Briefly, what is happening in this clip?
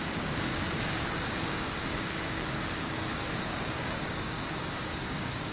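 Bixler 3 RC plane's brushless electric motor and pusher propeller running in flight, heard from the onboard camera as a steady rush of propeller and wind noise with a high electric whine.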